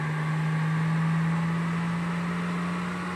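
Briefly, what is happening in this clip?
Rover SD1 2300's straight-six engine running under load on a rolling road.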